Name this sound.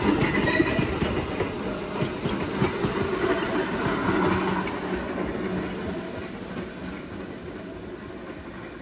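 subway train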